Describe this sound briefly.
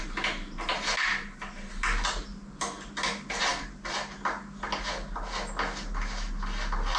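Metal tools and small bicycle parts clinking and knocking as a bike frame's fittings are taken off, likely the rear brake: many irregular taps and clatters, with a faint steady hum underneath.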